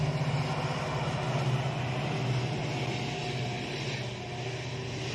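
Indian Railways passenger train passing on the track: a steady, loud rumble of locomotive and coaches with a low hum running through it.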